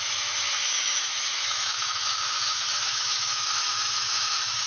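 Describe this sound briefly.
Angle grinder with a sanding disc on a backing pad, running with a steady high whine as it sands a steel blade cut from an old hand saw.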